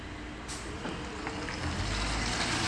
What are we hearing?
Soundscapes > Urban
Bus door closing and bus leaving 10
Where: Tampere Keskusta What: Sound of a bus door closing and bus leaving bus stop Where: At a bus stop in the morning in a calm weather Method: Iphone 15 pro max voice recorder Purpose: Binary classification of sounds in an audio clip